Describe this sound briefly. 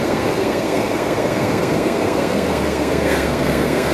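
Shallow mountain river rushing steadily over a gravel and stone bed.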